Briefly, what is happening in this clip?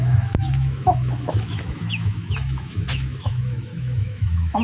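Free-range chickens clucking as they peck at grated-coconut residue scattered on the ground.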